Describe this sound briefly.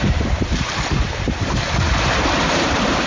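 Small ocean waves washing up over sand and draining back.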